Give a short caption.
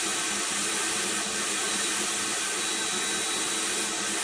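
Abrasive blast-cabinet nozzle hissing steadily as it strips old green paint and rust from a pressed-steel toy car body.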